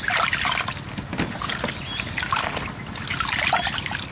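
Vegetables being washed by hand in a steel basin of water: irregular splashes as they are rubbed and lifted, with water trickling and dribbling off them back into the basin, several times.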